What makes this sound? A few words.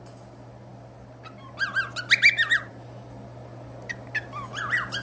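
cockatiel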